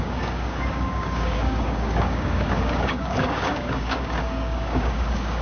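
Hyundai wheeled excavator's diesel engine running steadily with a deep rumble as the bucket digs into a dirt bank, with a few knocks of bucket and soil.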